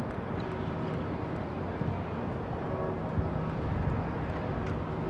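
Steady outdoor background noise: a low, even rumble with a faint hum and a few soft clicks, no distinct event standing out.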